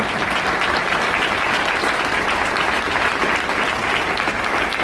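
A large audience applauding steadily: a dense wash of many hands clapping at once.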